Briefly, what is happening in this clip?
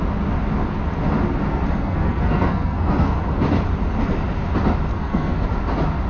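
Keisei Line electric commuter train running, heard on board.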